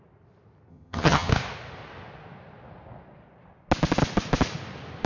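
Aerial firework shells bursting: two sharp bangs about half a second in, then a quick run of bangs about three and a half seconds in and one more near the end, each trailing off into an echoing rumble.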